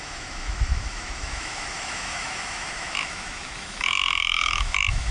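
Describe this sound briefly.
Rock ptarmigan giving dry, croaking calls.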